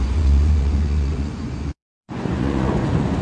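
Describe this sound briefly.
Diesel buses running close by on a wet road.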